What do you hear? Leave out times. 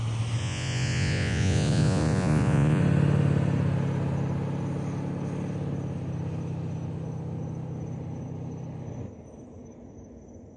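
A pickup truck driving past and away down the road.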